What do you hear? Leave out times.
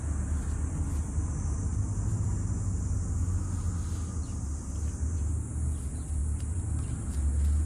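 Insects trilling steadily as a continuous high-pitched hum, over a low rumble.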